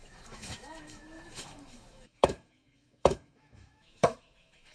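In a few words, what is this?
chopping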